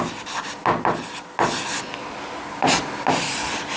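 A stylus writing on an interactive display board's screen: irregular sharp taps as it strikes the glass, with faint rubbing strokes between them.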